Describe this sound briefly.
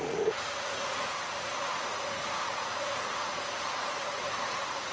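Electric motors of a log debarking machine running with a steady whir.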